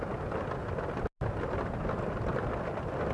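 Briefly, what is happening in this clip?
Waterfall cascading over rocks into a pool: a steady rush of falling water.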